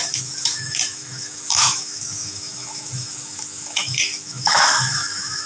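A hen's egg being cracked over a steel frying pan: a few light clicks, then one sharp crack about one and a half seconds in as the shell strikes. Near the end the shell is pulled apart and the egg drops into the oily onions with a short wet splash lasting about a second, over a faint steady hum.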